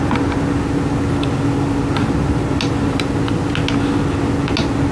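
Computer mouse clicking: about eight short, sharp clicks at irregular intervals, over a steady low hum.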